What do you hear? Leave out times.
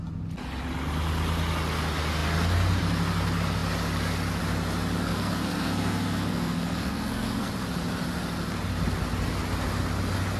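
Supercharged 6.2-litre V8 of a Hennessey Mammoth 1000 Ram TRX running steadily as the truck drives through a pond.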